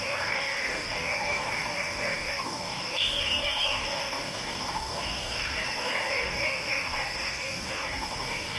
蓮華池藥用植物標本園, 魚池鄉五城村 - wetlands
birds sounds, wetlands, Frogs chirping
Zoom H2n MS+XY